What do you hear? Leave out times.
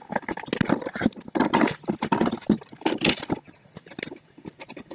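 Irregular clicks, taps and knocks of cistern fittings being handled and fitted.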